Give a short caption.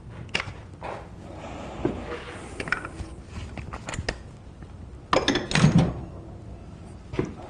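Hand tools being picked up, handled and set down: scattered clicks and knocks.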